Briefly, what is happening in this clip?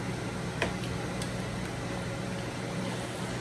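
Steady low hum with a few faint clicks.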